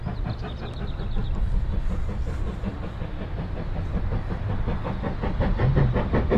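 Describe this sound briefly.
Steam locomotive hauling a passenger train, working hard with a rapid, even chuff of exhaust beats that grows louder as it approaches.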